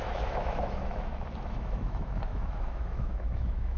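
Pickup truck driving, heard from inside the cab: a steady low rumble of engine and tyres, with wind buffeting on the microphone.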